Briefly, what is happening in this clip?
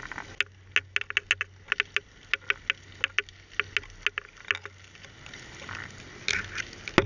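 Underwater sound picked up through a GoPro's waterproof housing on a fishing line.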